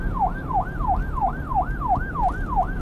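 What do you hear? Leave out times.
A siren yelping.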